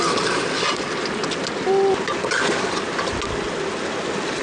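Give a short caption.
Metal ladle stirring chicken curry simmering in a metal pot over a wood fire: scattered light clicks and scrapes of the ladle against the pot over a steady faint hiss.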